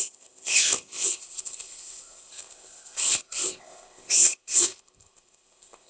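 Hand pruning saw cutting through a Japanese apricot (maesil) branch: short rasping strokes, mostly back-and-forth pairs, in four bouts with brief pauses between them.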